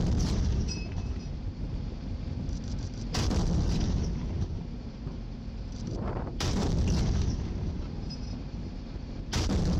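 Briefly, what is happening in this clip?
A 40 mm saluting battery firing a gun salute.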